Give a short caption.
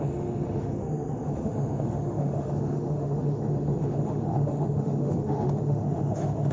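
Hitachi 110MF tracked excavator's diesel engine running while the machine is operated, a steady drone with a higher whine over it that shifts in pitch.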